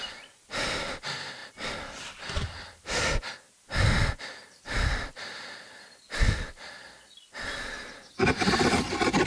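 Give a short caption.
A string of short gasps and breaths.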